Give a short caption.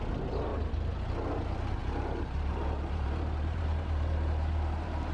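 1930 Ford Model AA truck's four-cylinder flathead engine running steadily as the truck moves slowly under its own power.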